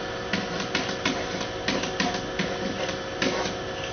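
A pen tapping and scratching on an interactive whiteboard as figures and brackets are written: a run of faint, irregular clicks and short scrapes.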